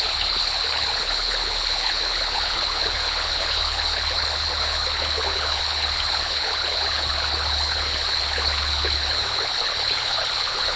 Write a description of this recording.
Streams and birdsong, The sound of water streams, Cicadas cry